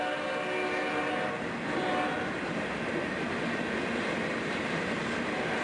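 Freight train of ballast hopper cars rolling past, with a steady rumble of wheels on the rails. A held multi-note horn chord from the departing locomotives fades out about a second in.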